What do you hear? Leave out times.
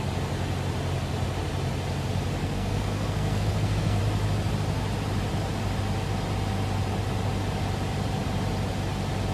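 Cessna 172's piston engine and propeller droning steadily inside the cockpit, with airflow noise over the cabin, on final approach to land.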